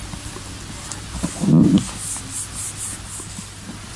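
Paper being handled on a notebook page: printed paper cutouts slid and pressed down, with soft rustles in the second half. A brief low thump about halfway through is the loudest sound.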